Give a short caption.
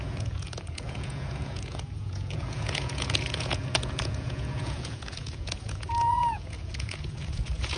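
Plastic snack packet crinkling and rustling as a young macaque handles it.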